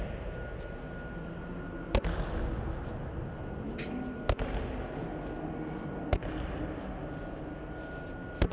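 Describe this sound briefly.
A basketball being bounced slowly on a gym floor.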